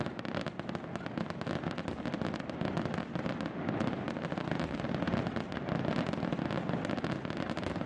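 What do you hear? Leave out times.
Aerial fireworks display.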